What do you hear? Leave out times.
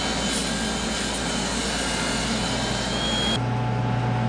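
A hand-held grinder cutting a piece of barbed wire.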